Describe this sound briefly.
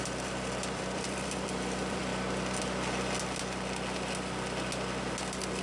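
Welding arc crackling and hissing steadily over the hum of an engine-driven welder held at weld speed.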